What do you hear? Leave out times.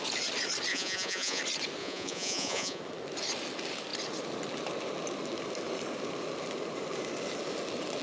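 Beaten eggs and porcini mushrooms sizzling in butter in a frying pan, stirred with a metal fork.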